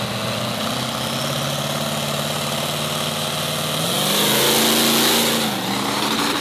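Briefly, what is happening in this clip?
Two diesel drag-racing pickups holding revs on the starting line with a steady engine note.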